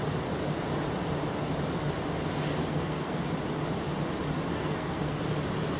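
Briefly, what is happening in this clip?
Steady background noise: a constant low hum under an even hiss, with no sound from the kitten.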